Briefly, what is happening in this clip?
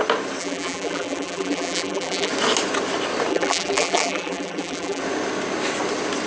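Scattered small metallic clicks and taps as pliers and a steel throttle cable knock against an outboard motor's throttle linkage while the cable end is worked into place.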